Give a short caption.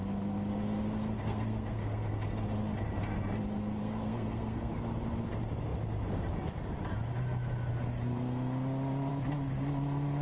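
1962 Triumph TR4's four-cylinder engine driven hard on an autocross course, heard from the open cockpit. The revs climb and fall again and again as the driver accelerates, lifts and shifts.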